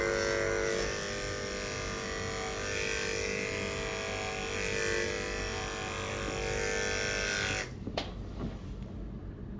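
Electric grooming clippers running with a steady hum as they shave a Maine Coon cat's long coat. They are switched off abruptly about seven and a half seconds in, followed by a couple of faint clicks.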